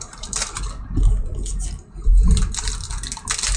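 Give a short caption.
Foil trading-card packs crinkling and tearing as they are handled and ripped open by hand, in irregular crackles and rustles.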